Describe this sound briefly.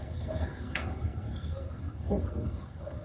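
Birds calling outdoors, with a few sharp knocks.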